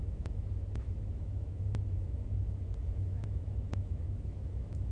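Light ticks of a reflex hammer tapping the arm, about every half second to a second, over a steady low rumble in the room.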